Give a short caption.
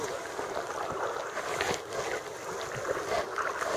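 Sea kayak being paddled: paddle blades dipping and splashing and water lapping against the hull, with wind noise on the microphone and a few short sharp clicks.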